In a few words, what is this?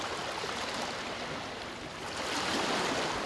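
ocean waves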